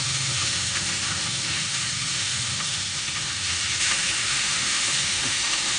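Steady, even hiss with a low hum beneath it, unbroken and without speech.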